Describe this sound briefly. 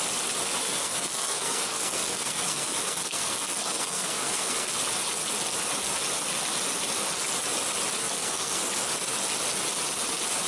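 Heavy rain falling steadily, an even hiss of many drops.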